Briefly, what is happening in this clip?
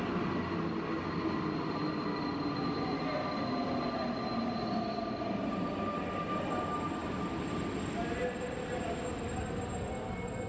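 Alstom NS93 rubber-tyred metro train running into an underground station and slowing to a stop.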